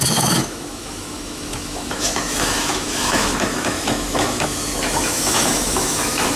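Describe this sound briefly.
A wooden pot spinning on a lathe while a hand-held chisel cuts into it: rough scraping and chattering of the tool on the wood, with a faint steady hum underneath.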